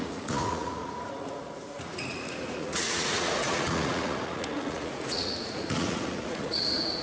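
A basketball bouncing on a gym floor during a game, with repeated thuds in a large hall. Short high squeaks come several times in the second half.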